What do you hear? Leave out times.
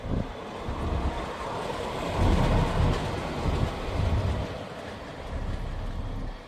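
DB class 218 diesel-hydraulic locomotive running light past.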